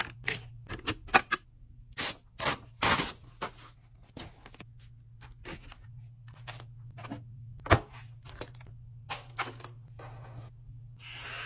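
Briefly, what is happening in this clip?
Irregular clicks, taps and clatter of small plastic and acrylic desk items being picked up, moved and set down on a hard desktop, some in quick runs, over a steady low hum.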